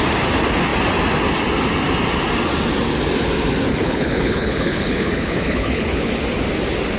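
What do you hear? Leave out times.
The Rhine Falls, a wide river waterfall, rushing in a loud, steady wash of falling white water, heaviest in the low end.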